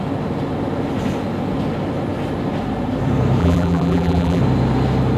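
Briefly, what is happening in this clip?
Mercedes-Benz Citaro C2 city bus standing with its engine idling.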